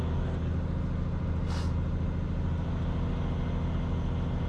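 Peterbilt 579 semi truck's diesel engine running steadily at low speed, heard from inside the cab, with a short hiss of air about one and a half seconds in.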